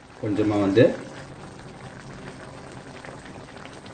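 Thick mushroom masala gravy simmering in a pan, bubbling steadily and faintly. A brief word or voiced sound comes about half a second in.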